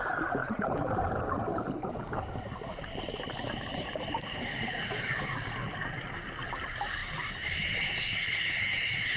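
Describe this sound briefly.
Underwater recording of scuba diving.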